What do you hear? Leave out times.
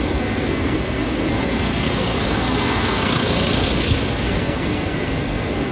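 Steady city street background noise.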